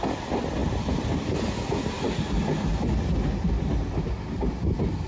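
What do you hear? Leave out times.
Class 313 electric multiple unit approaching and running past close by, its wheels clattering in a dense stream of clicks over the rail joints and the level crossing, with a steady rumble underneath.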